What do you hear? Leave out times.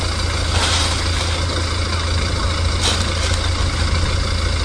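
Mount Etna's lava fountain erupting.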